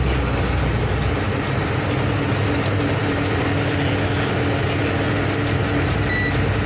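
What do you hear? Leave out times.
Truck's diesel engine running steadily at cruise with road noise, heard from inside the cab.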